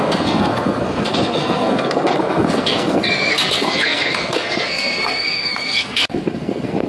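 Skateboard wheels rolling over smooth concrete, a steady rumble with scattered clacks of the board. About two and a half seconds in, a high steady squeal joins and holds for about three seconds, then the sound drops off suddenly.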